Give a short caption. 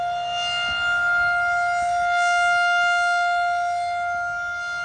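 Federal Signal 2001-SRN rotating tornado siren sounding its full alert signal.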